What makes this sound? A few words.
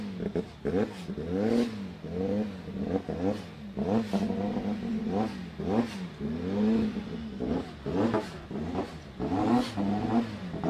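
car engine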